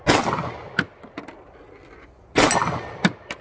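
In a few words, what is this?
pistol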